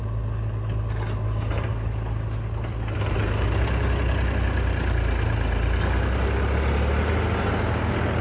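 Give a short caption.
Diesel engine of a backhoe loader running steadily at work.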